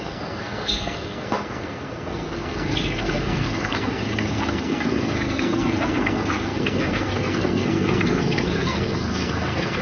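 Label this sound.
running water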